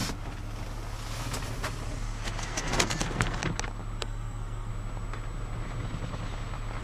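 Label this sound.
hum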